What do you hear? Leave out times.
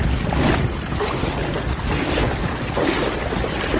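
Wind buffeting the microphone over the wash of a calm sea, a steady rumbling noise broken by frequent small crackles.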